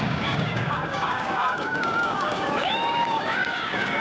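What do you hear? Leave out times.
Jet-powered school bus's F-4 Phantom jet engine, a General Electric J79 turbojet, run up to full power for a drag run.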